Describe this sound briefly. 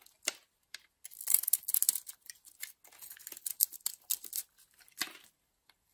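A small flat steel blade carving into a bar of dry soap: repeated crunchy scraping and crackling cuts in short, irregular bursts with brief pauses between strokes.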